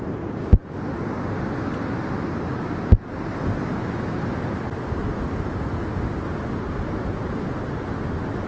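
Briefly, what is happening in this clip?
Niagara River rapids rushing steadily, a dense even wash of white water.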